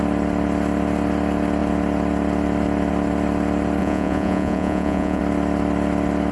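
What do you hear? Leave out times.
Prodigy GTRxd surface-drive mud motor running steadily at a constant high speed, pushing a duck boat, with a hiss of spray beneath the engine's drone.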